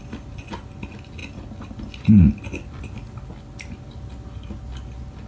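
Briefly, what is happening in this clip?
A person faintly chewing a griddled chicken heart, a firm, crunchy-textured meat, with small clicks as it is bitten.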